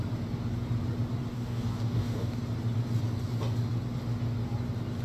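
Steady low hum of refrigeration fans and machinery in a walk-in cooler, cutting off suddenly shortly before the end.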